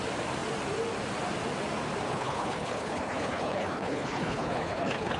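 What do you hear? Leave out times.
Steady street noise from traffic on a busy multi-lane road, heard as an even roar with no single event standing out.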